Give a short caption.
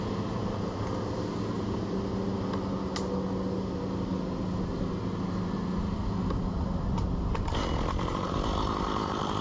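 An engine running steadily, its pitch shifting slightly a few times, with a few light clicks over it.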